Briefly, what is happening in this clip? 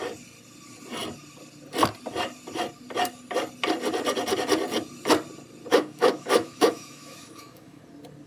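Round wood rasp worked by hand in the bored top of a piece of weathered wood, widening and smoothing the candle hole.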